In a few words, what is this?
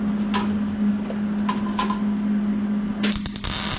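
welder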